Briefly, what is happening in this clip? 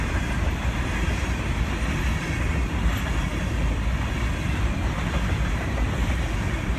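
Freight train of covered hopper cars rolling past at close range, steel wheels clattering over the rail joints in a steady, continuous stream.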